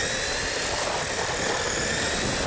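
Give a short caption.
Radio-controlled car's motor whining, rising and falling in pitch with the throttle, over a loud rattle of its wheels on paving stones, picked up by a camera mounted on the car.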